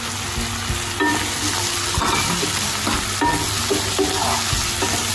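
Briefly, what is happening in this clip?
Boiled sweet corn stir-frying in a kadhai with butter, onion and tomato: steady sizzling, with several sharp clinks of the spatula against the pan as it is stirred.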